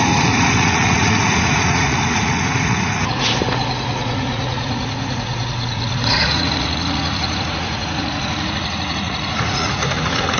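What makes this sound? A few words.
combine harvester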